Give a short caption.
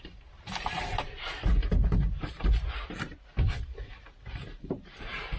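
Foam play mat being handled and pressed against a wall: rustling and scraping.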